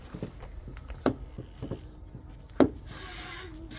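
Handling noises: two sharp knocks about a second and a half apart, among lighter tapping and rubbing, and a brief hiss about three seconds in.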